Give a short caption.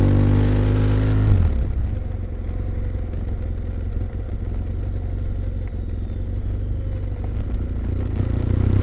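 BMW F800ST's 798 cc parallel-twin engine through a Blue Flame twin-port exhaust with both baffles in, running at low revs while the bike moves slowly through traffic.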